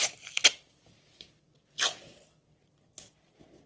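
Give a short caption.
Adhesive tape being pulled off the roll and torn into small pieces, heard as several short rips and crackles.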